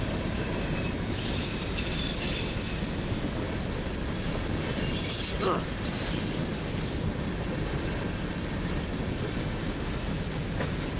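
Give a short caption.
Freight trains' hopper cars rolling past on the rails, a steady rumble and clatter.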